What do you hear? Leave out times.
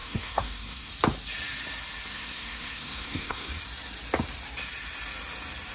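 Pancake batter sizzling in hot oil in a frying pan, a steady high hiss, with a handful of faint clicks scattered through it.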